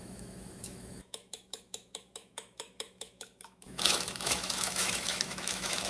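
A fork beating eggs in a ceramic bowl, clicking against the bowl about five times a second. Then a paper bakery bag holding a baguette crinkles and rustles as it is handled, louder than the clicking.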